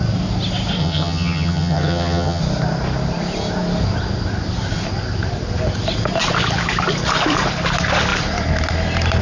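Close handling noise of a handline spool and a caught fish: scattered sharp clicks and taps from about six seconds in, over a low steady rumble.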